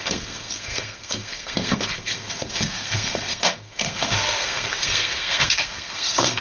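Scattered knocks and clicks of hands handling the window frames and latch inside an elevated box hunting blind, with one sharper knock about three and a half seconds in.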